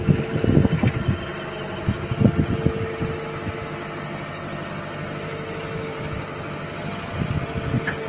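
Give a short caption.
Light-duty dump truck engine running steadily at low speed.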